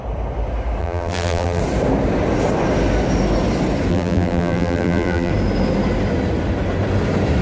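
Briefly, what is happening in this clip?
A CN freight train led by three diesel locomotives passing close by at speed.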